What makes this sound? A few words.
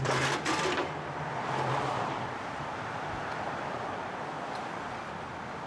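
street traffic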